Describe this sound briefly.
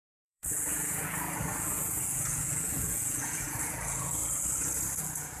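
Road traffic of cars and motorcycles running past on the road at a level crossing.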